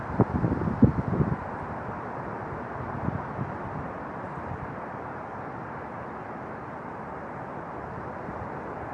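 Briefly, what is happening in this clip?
Steady outdoor background noise, broken by several short gusts of wind buffeting the phone's microphone.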